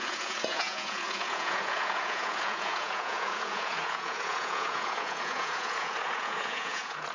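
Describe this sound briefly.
Tap water running into a plastic basin while hands rub and scrub a mass of snails in it. The shells clatter and clink against each other amid the splashing.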